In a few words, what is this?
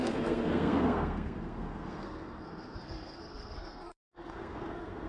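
bicycle ride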